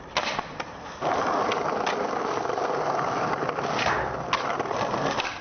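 Skateboard: two sharp clacks of the board in the first second, then a steady rolling rumble of the wheels over concrete from just over a second in, with a few more clacks, easing off near the end.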